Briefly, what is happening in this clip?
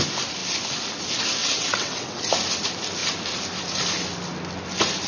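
Gloved hands working marinade into raw pork chops in a stainless steel bowl: plastic gloves crinkling and meat squishing, with small clicks and two sharp knocks on the bowl.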